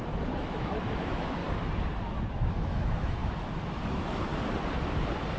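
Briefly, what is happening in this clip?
Small waves washing onto a sandy shore in a steady hiss, with wind buffeting the microphone in a low rumble.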